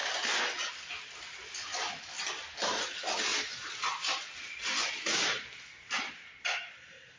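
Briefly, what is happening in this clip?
A small clear plastic parts bag crinkling and rustling in irregular bursts as it is pulled open and handled.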